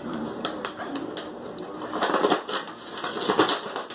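A large crinkly paper bag rustling and crackling as a cat rolls on it and paws at it, busiest in the second half.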